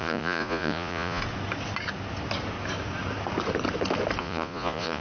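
Steel spoon clinking and scraping against a steel pot as food is scooped out, in a series of irregular sharp clicks.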